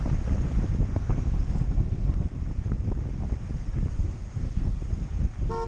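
Jeep Wrangler driving on a dirt road, heard from a camera mounted low beside its rear tyre: heavy wind buffeting on the microphone over the rumble and crackle of tyres on gravel. A brief squeak near the end.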